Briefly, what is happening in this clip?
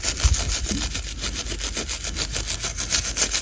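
Stiff nylon-bristled brush scrubbing a small grimy diecast model part in a metal tray, in quick back-and-forth scratchy strokes.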